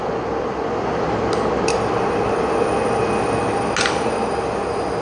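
Steady fan hum, with a few light clinks of a metal spoon against a glass bowl and pan as sauce is spooned out, the sharpest about three and a half seconds in.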